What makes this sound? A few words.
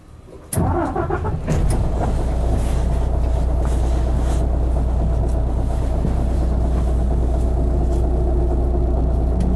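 bus engine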